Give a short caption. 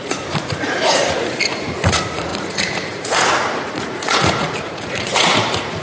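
Badminton rally.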